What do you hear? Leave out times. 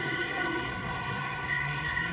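Two-tone sirens of fire engines on an emergency run, alternating between a high and a low note, with the low rumble of the trucks' engines underneath.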